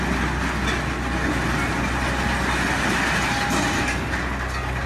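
Scrap metal grinding and crashing as a material handler's grapple digs into and lifts a load of scrapped appliances, over the machine's steady low hum. It starts suddenly, with a couple of sharp metal clanks around three seconds in and near the end.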